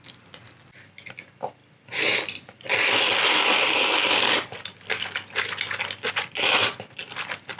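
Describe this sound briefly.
Close-miked slurping of instant ramen noodles in several loud bursts.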